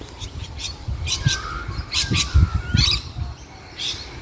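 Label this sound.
bird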